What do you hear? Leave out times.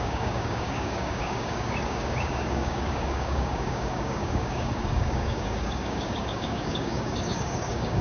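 Outdoor yard ambience: a steady hush with a low rumble beneath, and faint songbirds chirping in quick runs of short high notes on and off. A few brief low bumps stand out.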